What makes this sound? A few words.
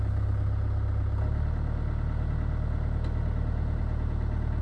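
excavator engine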